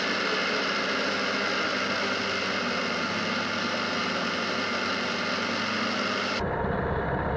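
Polaris Sportsman 570 ATV's single-cylinder engine running steadily at road speed, mixed with a loud rush of wind and tyre noise. About six and a half seconds in, the sound changes suddenly: the high hiss drops out and a deeper rumble takes over.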